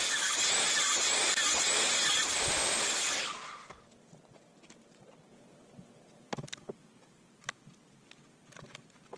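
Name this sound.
power tool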